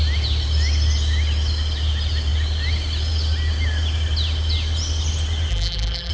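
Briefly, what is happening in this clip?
Several birds chirping and calling in short, quick rising chirps over a steady high-pitched tone and a low hum.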